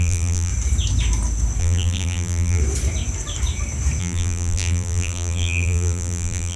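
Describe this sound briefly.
A mongoose chewing and lapping at fried tofu.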